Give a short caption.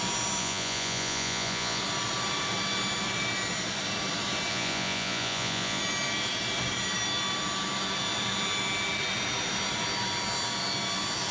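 Automatic wood copy shaper running, its high-speed cutter spindles milling a wooden workpiece with a steady mechanical whine.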